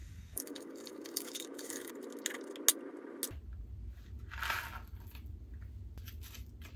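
Foil lid being peeled back from a plastic Chobani Flip yogurt cup, crinkling with many small clicks and one sharp click. After that, a metal spoon scraping and clicking in the cup.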